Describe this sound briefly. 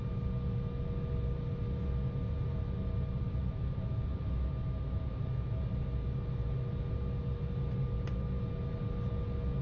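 Steady cabin noise inside a Fuji Dream Airlines Embraer jet: a low rumble of engines and air conditioning with a steady hum.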